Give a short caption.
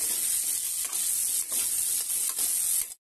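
Cauliflower florets sizzling as they fry in hot oil in a kadai, with several strokes of a spatula turning them.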